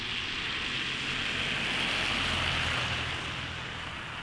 Sound effects > Vehicles
Car00087192CarSinglePassing
Sound recording of a single car driving down a road. The recording was made on a rainy, winter day. The segment of the road the recording was made at was in an urban environment without crosswalks or streetlights. Recorded at Tampere, Hervanta. The recording was done using the Rode VideoMic.
automobile, rainy, drive, car, field-recording, vehicle